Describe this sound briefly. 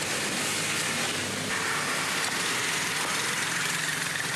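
A cleaver chopping and shaving the husk off a young green coconut in repeated sharp chops, over a steady rumble of road traffic.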